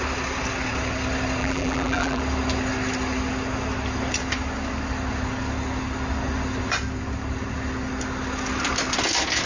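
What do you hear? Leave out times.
A tow truck's engine idling with a steady hum.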